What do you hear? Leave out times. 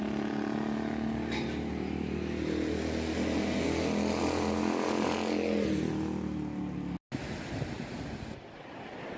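A motor vehicle engine running, its pitch rising as it speeds up.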